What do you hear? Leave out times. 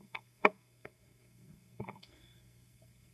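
Scattered small clicks and light knocks, about eight of them.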